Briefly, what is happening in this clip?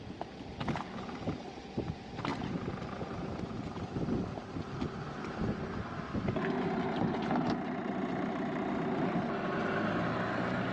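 Small Yamaha outboard motor on an inflatable dinghy, running.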